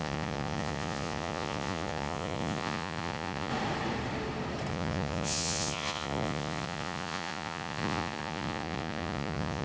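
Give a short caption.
Diesel engine of an 8x8 Tatra off-road trial truck working under load while crawling through a trench, its revs rising and falling.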